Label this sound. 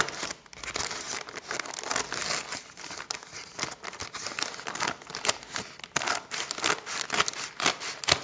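paper mailer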